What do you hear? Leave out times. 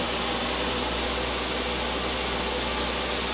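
A table saw starts up and comes to speed with a rising whine.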